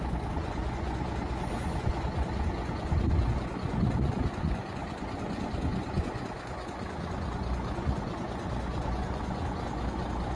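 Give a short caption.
Scania P94D 220 truck's 9-litre five-cylinder diesel idling steadily.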